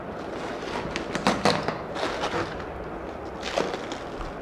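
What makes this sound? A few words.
plastic wrap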